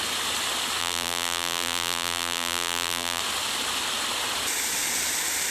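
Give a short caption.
Loud, steady rush of a waterfall pouring over rocks.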